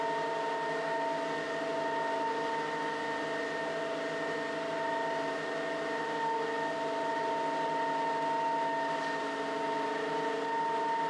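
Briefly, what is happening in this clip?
Single-jet, vertical-axis Pelton turbine with its directly coupled permanent-magnet synchronous generator running steadily under load, delivering about 1.2 kW. It makes a steady whine of several fixed tones over an even hiss.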